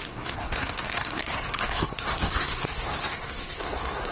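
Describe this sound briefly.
Plastic wrapping crinkling and rustling as it is pulled off and handled, a dense, irregular crackle of small clicks.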